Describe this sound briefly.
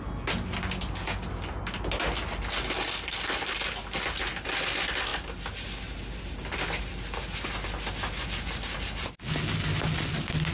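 A utensil mixing egg, panko and a minced filling in a glass bowl, with irregular scraping and clinking against the glass.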